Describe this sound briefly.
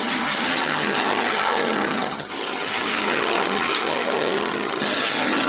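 A power tool tightening the running board's mounting bolts, running in long steady bursts with three brief pauses.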